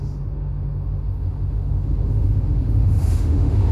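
BNSF diesel freight locomotives approaching, their low engine rumble growing steadily louder as they near. A steady engine note comes in about halfway through.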